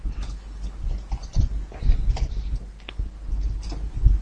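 Scattered, irregular clicks of computer keys and mouse buttons, over a low steady hum.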